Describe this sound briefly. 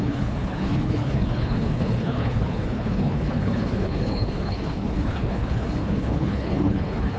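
Steady low rumble of an elevated metro train, a BTS Skytrain, running through the station, with a crowd's voices around it.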